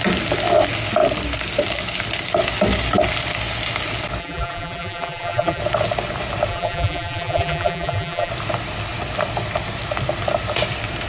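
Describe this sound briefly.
Onions and garlic cloves frying in oil in a metal pot, sizzling steadily, while a wooden spoon stirs and scrapes through them with many small knocks against the pot.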